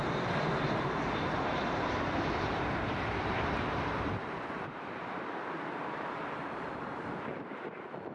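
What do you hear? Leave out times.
Jet airliner on final approach passing close by: a loud, even rush of engine noise with a faint high whine.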